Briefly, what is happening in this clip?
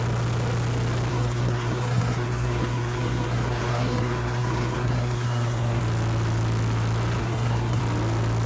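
Old tractor's engine running steadily, close and loud from the driver's seat.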